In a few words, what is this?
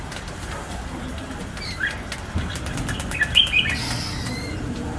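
bird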